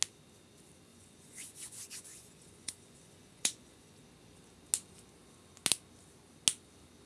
Sound effects > Human sounds and actions
HUMANSkin hand rubbing cracking fingers dry sound NMRV FSC2
Caressing hands dry sound and cracking fingers
Cracking, Hand